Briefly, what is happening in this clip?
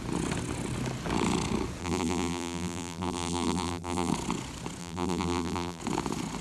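Long-haired tabby cat purring contentedly while its head is stroked.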